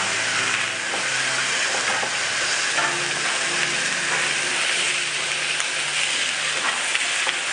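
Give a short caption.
Food sizzling in hot oil in a pot on a gas stove, stirred with a wooden spatula. The sizzle is a steady hiss, with a few light clicks of the spatula against the pot.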